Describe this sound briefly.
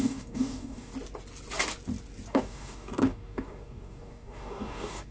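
A cardboard trading-card box being handled on a table: several sharp knocks and taps as it is turned and set down, and a few short rustles as the lid is slid off the box.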